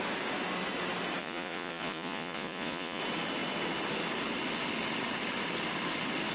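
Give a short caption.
Angle grinder with an abrasive disc cutting a facet into the blades of a Hastelloy X nickel-alloy turbine wheel blank, a loud steady grinding noise with the motor's whine underneath.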